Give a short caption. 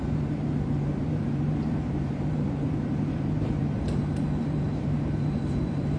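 Steady low mechanical hum of a running appliance, with one constant low tone, and a few faint clicks over it.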